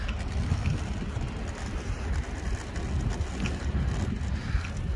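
Wind buffeting the microphone of a camera carried on a moving bicycle: a steady low rumble with a faint hiss over it.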